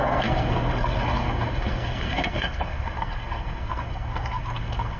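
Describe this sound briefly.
Scattered handling clicks and rustling as a new oil filter is taken from its cardboard box.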